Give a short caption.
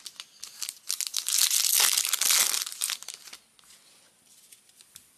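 Foil trading-card pack wrappers crinkling and tearing in irregular bursts as packs are handled and opened by hand.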